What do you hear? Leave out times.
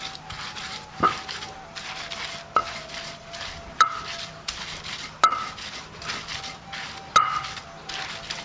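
Round stone pestle rubbing and pressing grated coconut and ground chili paste on a flat stone grinding slab, a soft scraping with each stroke.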